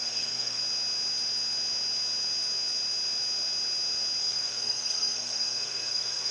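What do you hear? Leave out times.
Steady electrical hum and hiss with a thin high-pitched whine, unchanging throughout: the background noise of the recording setup, with no distinct sound events.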